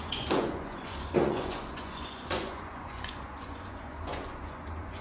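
Three short knocks or thuds, roughly a second apart, the second one loudest, over a faint low hum.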